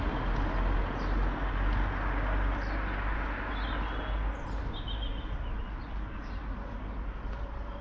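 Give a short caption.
A road vehicle passing.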